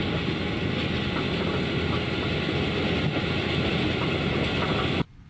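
Kleine self-propelled sugar beet harvester running as it lifts beets: a steady, dense mechanical noise of engine and machinery that cuts off suddenly about five seconds in.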